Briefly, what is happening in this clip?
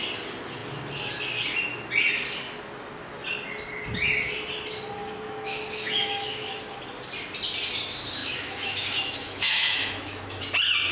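Caged parakeets calling.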